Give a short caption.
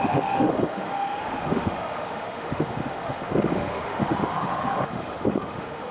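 Busy urban street traffic, with buses and cars running and mixed voices of onlookers.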